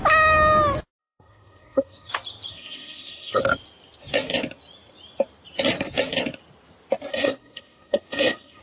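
A cat meows once, the call dipping in pitch at the end. Then a knife chops through a bar of chocolate on a wooden cutting board, with sharp chops at an uneven pace of roughly one to two a second.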